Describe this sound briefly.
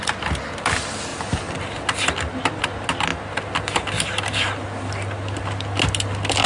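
Mechanical computer keyboard keys clacking in an irregular run as a cat's head and mouth press and bite on them.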